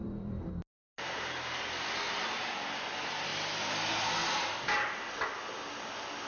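Loud, even rushing noise, like traffic or wind, building up over a few seconds. It is broken near the end by two sharp knocks about half a second apart. It follows a brief moment of dead silence about half a second in.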